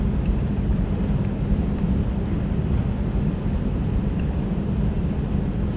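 Steady room tone: an even hiss with a continuous low hum and a few faint ticks.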